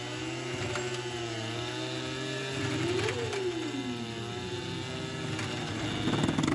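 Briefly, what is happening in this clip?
Small Honda Dio scooter engine running hard, its wheel driving the rear tyre of a Ducati Desmosedici to roller-start the bike, its pitch wavering as the load changes.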